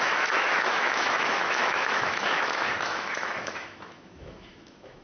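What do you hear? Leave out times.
Audience applauding steadily.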